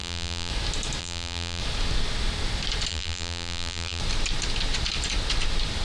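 Computer keyboard typing: a few separate clicks about a second in, then a quick, continuous run of keystrokes from about halfway through.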